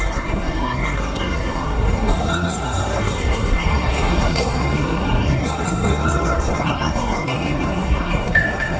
Amsterdam, Dam Square, Street Percs